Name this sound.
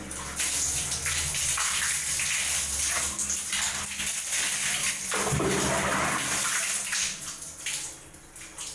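pouring water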